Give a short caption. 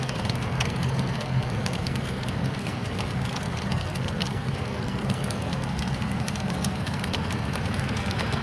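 Steady rain: a dense hiss of drops with many small crackling ticks, over a low rumble.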